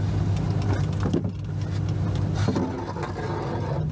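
Boat's outboard motor running at a steady idle, with a few knocks and clatters on deck as a hooked striped bass is fought on a short line and the landing net is taken down.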